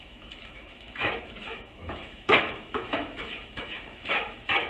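Spatula scraping and turning scrambled eggs in a frying pan: a run of short, irregular scrapes starting about a second in, the loudest about two and a half seconds in.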